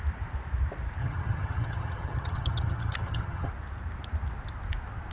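Black squirrels eating seed right beside the microphone: quick, irregular clicking and crunching as shells are cracked, over a low steady rumble.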